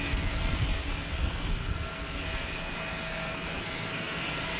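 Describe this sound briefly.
Airbus A321 jet airliner's turbines running during pushback: a steady whine made of several held tones over a loud, uneven low rumble.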